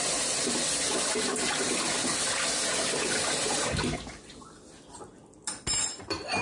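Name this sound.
water tap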